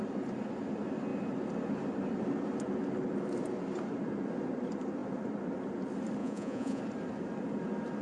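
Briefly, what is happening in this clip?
Steady rushing noise inside a moving car's cabin, road and wind noise while driving through a dust storm.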